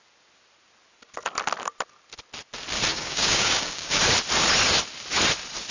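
Stihl chainsaw running in bursts of full throttle, each about a second long with short drops between, so loud and close that it comes through as a harsh hiss. It comes in suddenly after near silence, with a few short spurts first, about a second in.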